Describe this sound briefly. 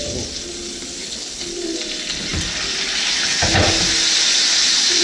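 Steak sizzling in a cast-iron skillet.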